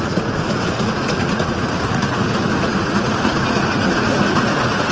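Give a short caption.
HO-scale model train running along a layout's track: a steady rolling noise of wheels on rails.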